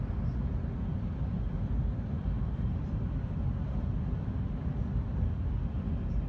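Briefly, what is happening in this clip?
Shinkansen bullet train heard from inside the passenger cabin while running at about 300 km/h: a steady rumble and rush of running noise, heaviest in the low end.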